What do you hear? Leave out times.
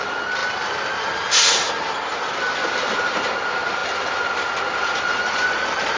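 CSX diesel locomotive rolling slowly past, its wheels squealing on the rail with a steady, gently wavering high tone, slowly growing louder.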